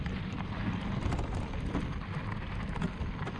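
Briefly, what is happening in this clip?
Mountain bike ridden over rough ground: a steady clatter and crackle of tyres and rattling bike parts, mixed with wind noise.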